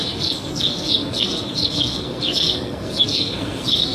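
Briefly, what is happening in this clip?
Forest birds chirping in a continuous dense chorus of short, high chirps, over a steady low background hum.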